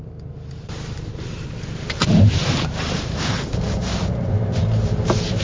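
Inside a van's cabin: a sharp click about two seconds in, then the engine's low, steady hum.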